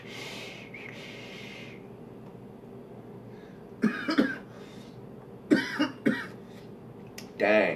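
A long drag on a squonk-mod vape, air hissing through the atomizer for about two seconds. Then a man coughs in two short fits, about four and five and a half seconds in: a dry hit, the wick running dry and needing to be squonked.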